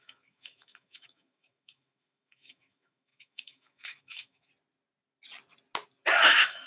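A small folded paper slip (a raffle lot) being unfolded by hand: scattered crisp paper crackles and rustles, with a louder burst of crinkling about five and a half seconds in.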